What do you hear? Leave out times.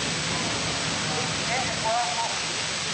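Steady rumble and hiss of fire engines running at a fire scene.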